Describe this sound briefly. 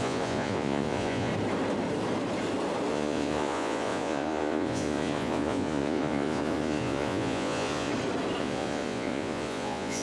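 BNSF double-stack intermodal freight train passing close by: loud, steady noise of loaded container well cars rolling over the rails.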